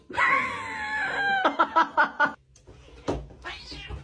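A cat yowling: one long cry that falls in pitch, then a quick run of four or five short sharp cries.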